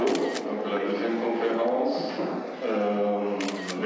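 Two camera shutter clicks about three seconds apart, each a quick double click, over a man's voice speaking into a microphone.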